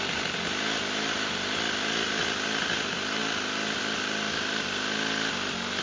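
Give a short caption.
Miniature flathead inline six-cylinder four-stroke gasoline engine running steadily with a small, buzzing engine note.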